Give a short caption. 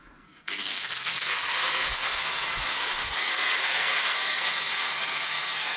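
Angle grinder with a flap disc grinding a knife's steel blank and oak handle flush.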